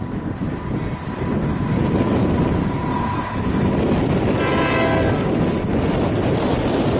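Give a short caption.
BNSF diesel freight locomotive's horn sounding for a grade crossing.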